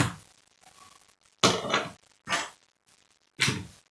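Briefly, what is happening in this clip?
Plastic K'nex pieces clicking as rods are snapped into a connector hub and handled.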